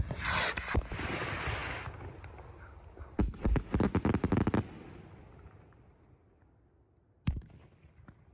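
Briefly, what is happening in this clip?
BDH Sun God 25-shot rocket barrage firing.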